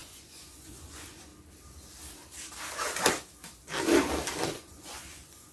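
Thin foam packing sheet being handled and unfolded, rustling softly, loudest about two and a half seconds in and again a second later.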